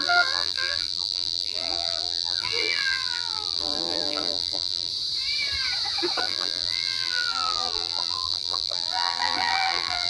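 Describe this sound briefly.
Chickens calling. A rooster's crow.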